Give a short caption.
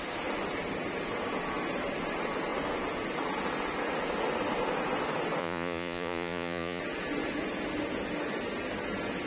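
Steady machinery noise from a large CNC hydraulic press brake, with its hydraulics running as it bends heavy steel plate, and no distinct knocks or clangs.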